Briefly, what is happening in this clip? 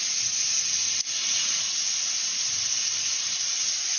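Goat meat korma sizzling steadily in a karahi on the stove while spices are sprinkled in, with a brief click a little before the midpoint.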